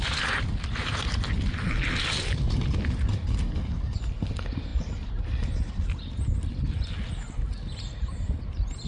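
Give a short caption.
Yearling Friesian horses moving loose on a sand arena: soft hoofbeats on the sand.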